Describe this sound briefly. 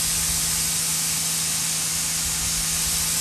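Sun Joe SPX3000 electric pressure washer running, spraying plain water through its 15-degree nozzle onto composite decking: a loud, steady spray hiss over a steady motor hum.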